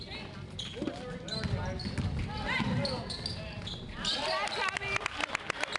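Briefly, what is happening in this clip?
Basketball game sounds on a hardwood court: spectators talking over a basketball bouncing.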